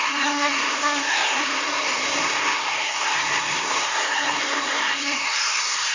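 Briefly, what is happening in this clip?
Chicago Electric oscillating multi-tool with a carbide-grit tile blade running continuously, grinding out grout and taking the edge off an old floor tile. Its steady whine dips in pitch and recovers several times.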